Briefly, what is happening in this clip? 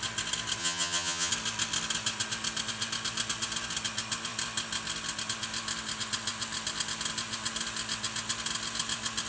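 A freshly rebuilt Rotax 503 two-cylinder two-stroke aircraft engine on its first run.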